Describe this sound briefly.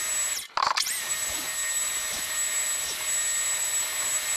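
A Precision Matthews 1440TL metal lathe spinning and turning aluminum bar stock, running with a steady high-pitched whine as it cuts. The running sound stops and starts several times, with short stretches of rapid clicks and rattles in between.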